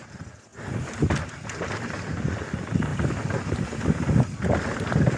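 Mountain bike descending a dry dirt singletrack at speed: tyres rolling over dirt and roots and the bike rattling over bumps, with wind buffeting the microphone. It goes briefly quieter just under half a second in.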